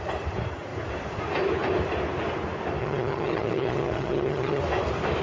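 JR 107 series electric train pulling slowly into the station, its wheels clacking irregularly over the points and rail joints under a steady rumble.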